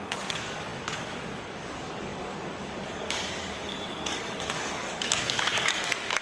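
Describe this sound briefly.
Steady noise of a basketball gym during a free-throw stoppage.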